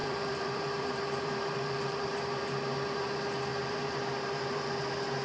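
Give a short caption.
Paulimot PM4000 metal lathe running steadily with a constant whine.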